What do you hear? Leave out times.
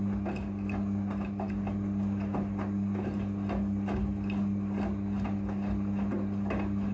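Midea front-loading washing machine turning its drum with a blanket inside: a steady motor hum with irregular clicks and knocks.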